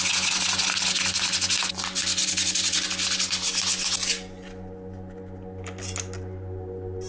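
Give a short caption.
Hand sanding of a metal buffalo-shaped kettle part with 400-grit waterproof sandpaper: a quick, scratchy rubbing of many short strokes. It runs in two spells.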